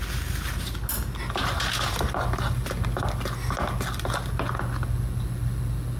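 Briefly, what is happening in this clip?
Spoon stirring thick, wet slime in a bowl: squelching and the spoon clicking and scraping against the bowl, in spells with quieter stretches between, as borax activator is mixed into the glue and lotion.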